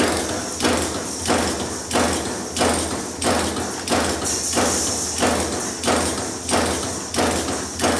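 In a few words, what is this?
punch press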